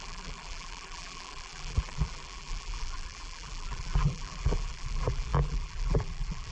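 Footfalls of someone walking down a forest trail's steps with the camera, heard as irregular thumps about one or two a second starting about one and a half seconds in, over a steady hiss.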